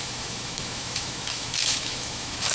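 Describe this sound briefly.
A few footsteps crunching in dry fallen leaves.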